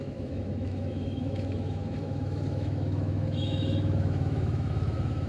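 A low, steady engine drone that grows a little louder about four seconds in and drops away near the end.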